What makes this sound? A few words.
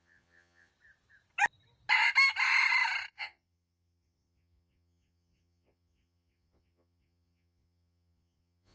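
rooster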